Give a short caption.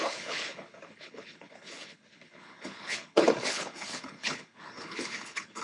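Stiff cardstock being handled, turned and pressed.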